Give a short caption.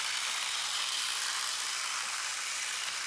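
Battery-powered toy trains running on plastic track: a steady whirring of small motors and gears.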